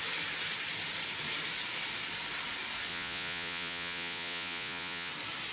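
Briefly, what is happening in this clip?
Fat and meat pieces sizzling in a hot kazan.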